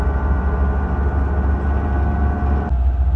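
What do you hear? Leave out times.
Inside a moving intercity coach: a loud, steady low rumble of engine and road.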